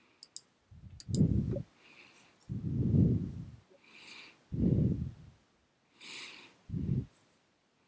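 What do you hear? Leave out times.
Computer mouse clicking in quick sharp clicks.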